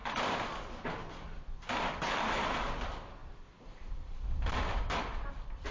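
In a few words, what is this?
roofing sheet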